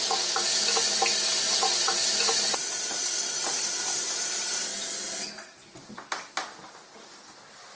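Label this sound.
water tap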